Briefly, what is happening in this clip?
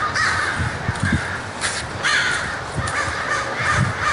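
A large flock of American crows cawing together in a dense, unbroken chorus of overlapping calls as they gather in roost trees.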